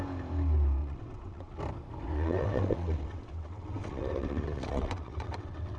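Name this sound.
outboard motor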